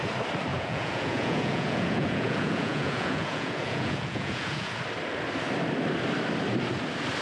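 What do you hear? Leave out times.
Loud rushing and churning of white water streaming past a Leopard 45 sailing catamaran's hull and stern as it sails fast through rough seas, with strong wind buffeting the microphone.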